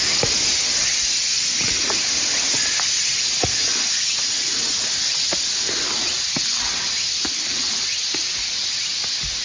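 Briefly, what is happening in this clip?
Cicadas singing in a summer forest, a steady high shrill.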